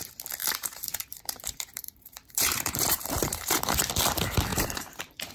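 Upper Deck hockey card pack's foil wrapper being torn open and crinkled by hand: a dense run of crackles, loudest around the middle, when the pack splits open.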